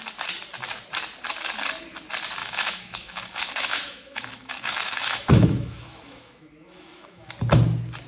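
Fast, dense clicking and clacking of a 3x3 speedcube's layers being turned during a speed solve. Two heavier low thuds break in, the louder about five and a half seconds in and another about two seconds later, with a short lull between them.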